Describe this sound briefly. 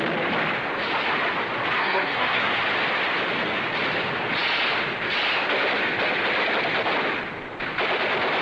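Heavy, continuous rifle and machine-gun fire, a dense crackle of shots, on an old film soundtrack with a thin, band-limited sound.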